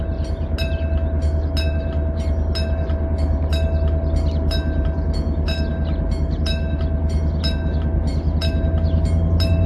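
Korail 7500-class diesel-electric locomotive pulling a passenger train, its engine a steady low rumble that grows slightly louder as it approaches. A sharp high ringing repeats about every half second over the rumble.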